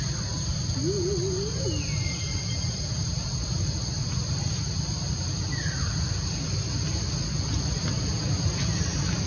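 Tropical forest ambience: a steady, high insect drone with a low rumble underneath. There is a short wavering call about half a second in and a few faint, falling bird-like whistles.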